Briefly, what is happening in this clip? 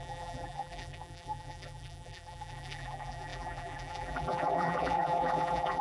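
Scuba diver breathing through a regulator underwater.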